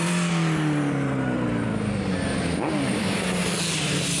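Classic racing motorcycle engines running on a circuit: one engine note sinks slowly and steadily, another revs up sharply and drops back about three seconds in, and a bike passes close near the end with a rush of noise.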